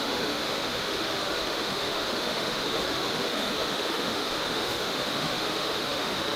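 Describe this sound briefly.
Steady rushing of running water, like a forest stream, with no distinct events.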